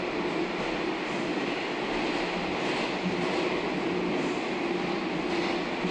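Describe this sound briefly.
Moscow Metro Rusich (81-740/741) articulated train running at speed through a tunnel, heard inside an empty car: a loud, steady rumble and hum of the wheels and running gear.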